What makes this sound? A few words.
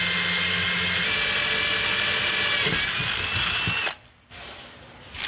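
drill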